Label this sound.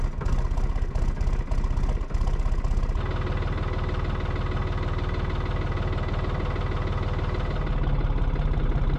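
tractor engine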